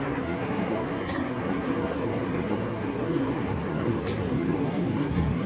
Soundscapes > Urban
Train On Board
Inside of a moving train (Hungary)